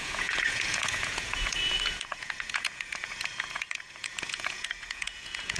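Raindrops striking the action camera's housing, a dense irregular patter of sharp clicks and crackle, over the low rush of wind and road noise from a motorcycle riding in the rain. The patter thins out a little past the middle.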